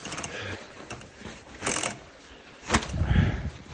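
Handling noises of things being moved while rummaging in a shed: a short rustle about halfway through, a sharp knock about a second later, then a low rumble of shifting objects.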